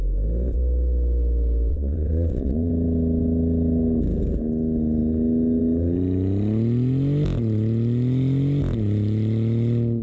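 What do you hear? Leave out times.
Exhaust of a 2024 Maserati GranTurismo Modena's twin-turbo 3-litre Nettuno V6 under way, heard at the tailpipes. The engine note climbs and falls in pitch over and over as the car accelerates and changes gear.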